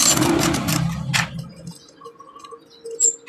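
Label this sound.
angle grinder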